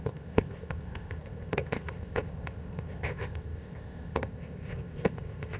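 Scattered light clicks and knocks of plastic parts, a wiring connector and its harness being handled under a car's dashboard beside the heater housing, the sharpest click about half a second in, over a low steady hum.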